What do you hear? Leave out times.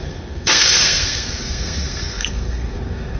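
Pneumatic pop-rivet gun setting 3/16-inch rivets.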